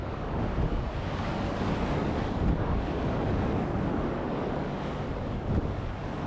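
Wind buffeting the microphone over the steady wash of waves against a jetty.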